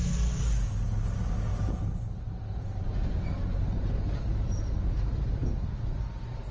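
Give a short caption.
Open-air trolley bus running, heard from aboard, with a steady low engine and road sound.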